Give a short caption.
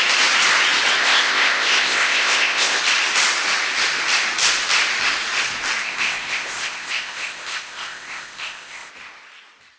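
Audience applauding after a piano piece ends.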